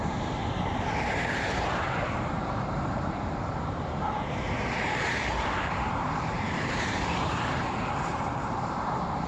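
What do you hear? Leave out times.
Expressway traffic driving past close by: over a steady roar of traffic, about six cars and trucks go by one after another, each swelling up in a rush of tyre and wind noise and fading away.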